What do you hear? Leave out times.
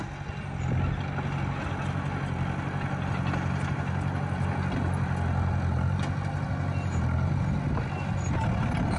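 Diesel engine of a small Komatsu bulldozer running under working load, rising and easing in a repeating cycle.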